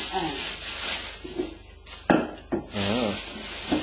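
A rubbing, scraping noise with voices over it, and two sharp knocks a little over two seconds in.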